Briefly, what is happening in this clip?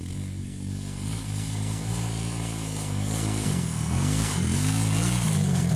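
ATV four-wheeler engine revving up and down over and over as it churns through mud.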